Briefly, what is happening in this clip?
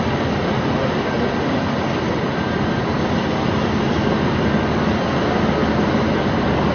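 Diesel engine of a competition trial truck running steadily as the truck creeps along, with spectators' voices in the background.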